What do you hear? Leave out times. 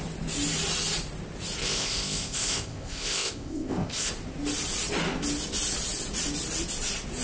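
Marker pen writing on a sheet of paper, a run of short, irregular scratchy strokes as letters are drawn.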